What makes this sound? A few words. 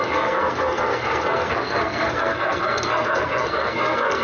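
model train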